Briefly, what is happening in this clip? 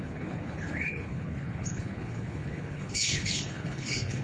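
Short, high bird calls and chirps several times.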